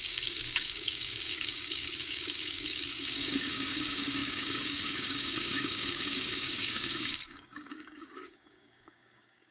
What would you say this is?
water bathroom sink faucet on off
bathroom, faucet, off, sink, water